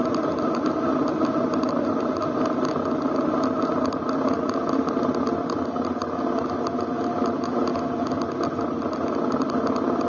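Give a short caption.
Ducati Hypermotard's L-twin engine running at a steady, moderate speed on a dirt road, its pitch drifting gently as the throttle is eased on and off. Light ticks and rattles from the rough surface run through it.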